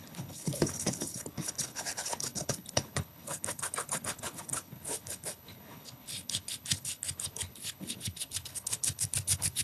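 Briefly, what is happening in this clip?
A small stiff-bristled brush scrubbing a mobile phone's circuit board, in rapid back-and-forth strokes that come in bouts with short pauses between them.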